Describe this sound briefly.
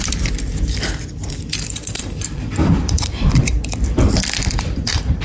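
Small clicks and scrapes of a pocketknife blade prying at a coin-cell battery held in a plastic key fob shell.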